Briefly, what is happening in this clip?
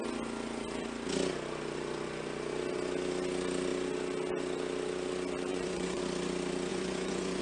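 Small gasoline engine of a portable band sawmill running steadily under load as the mill head is pushed along a red oak log, its band blade cutting.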